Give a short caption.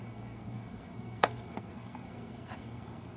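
A spoon clinking against a glass and serving bowls while a yogurt parfait is layered: scattered light taps, three of them sharper and louder, over a steady low hum.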